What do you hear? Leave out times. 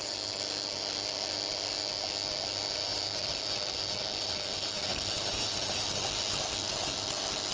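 Flying-spot telecine film machine running, its projector-like mechanism pulling film over sprockets and rollers: a steady mechanical whirr with hiss.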